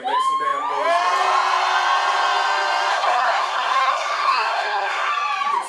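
High-pitched screaming voices held for about five seconds, several pitches at once, sliding down in pitch near the end.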